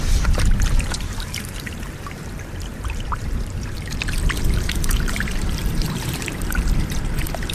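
Shad spawning in the shallows at a rocky lake edge: many small, quick splashes and water lapping against the rocks, over a low rumble. The splashing eases for a second or two about one and a half seconds in, then picks up again.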